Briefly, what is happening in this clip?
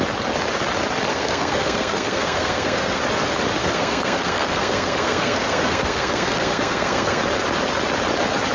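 Heavy rain pouring steadily.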